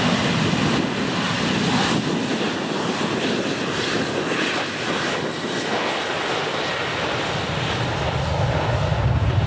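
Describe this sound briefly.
Airliner engines running with a heavy noisy rush.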